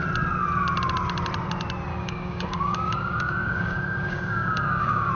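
A siren wailing, its pitch rising and then falling slowly, one sweep about every four seconds, over a steady low rumble. A few sharp clicks sound in the first half.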